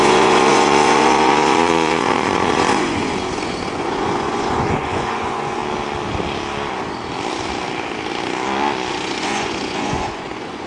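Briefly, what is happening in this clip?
Small two-stroke 32cc Remington chainsaw engine driving a motorized skateboard, buzzing as it rides along with its pitch rising and falling.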